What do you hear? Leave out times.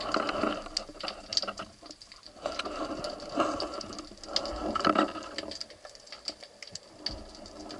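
Underwater sound picked up through a waterproof camera housing: scattered sharp clicks and crackling, with muffled swishes of water from the diver's movement that swell and fade several times.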